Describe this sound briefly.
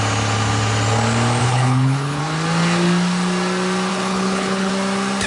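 First-generation Dodge Ram diesel pickup running hard on a chassis dyno, its engine speed climbing with a rising high turbo whine.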